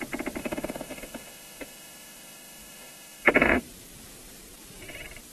Eucalyptus trees rub together in the wind